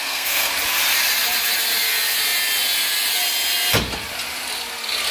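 Porter-Cable angle grinder with a cutoff disc, cutting into rusted steel at a truck's rear leaf spring pack. It runs steadily through the cut, with a brief hitch about three and a half seconds in.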